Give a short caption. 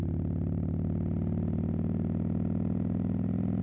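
2011 Harley-Davidson Dyna Fat Bob's air-cooled V-twin running loud through a KessTech ESM3 exhaust under way, its pitch following the throttle.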